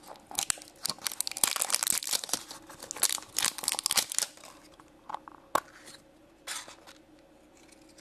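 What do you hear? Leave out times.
Plastic blind capsule being handled and opened by hand: scattered clicks and taps of hard plastic.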